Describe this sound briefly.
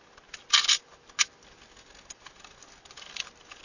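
Utility knife cutting into a foam fuselage.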